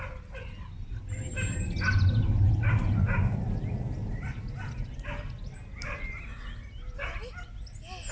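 A dog making short, high yips and whines, about two a second, over a low wind rumble on the microphone.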